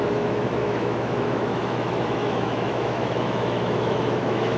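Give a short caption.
Amtrak passenger train running on a siding: a steady rumble of wheels on the rails.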